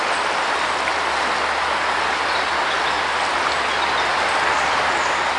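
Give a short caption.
Steady outdoor ambience: an even rushing noise like flowing water, with faint high chirps.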